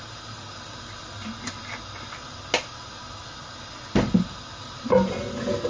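A few light clicks, then two clunks with a short metallic ring, about four and five seconds in: a non-stick cooking pot being shifted and lifted on the gas stove's metal grate.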